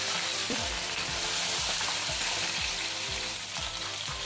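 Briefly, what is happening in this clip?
Pieces of shol (snakehead) fish sizzling in hot oil in a frying pan as they are lifted out with a spatula.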